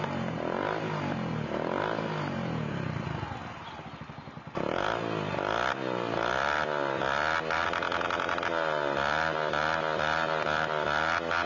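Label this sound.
motorcycle exhaust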